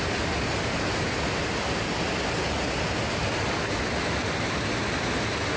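Valley stream water flowing, a steady, even rush with no breaks.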